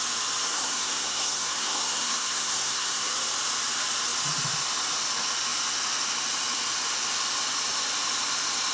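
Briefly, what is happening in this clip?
Band sawmill running steadily as its blade cuts through a teak log on the carriage.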